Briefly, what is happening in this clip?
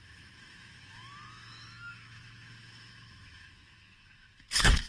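Motorcycle engine running steadily under road noise.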